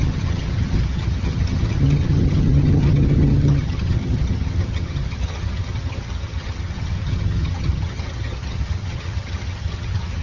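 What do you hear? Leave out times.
Thunderstorm: steady rain falling, with rolling thunder.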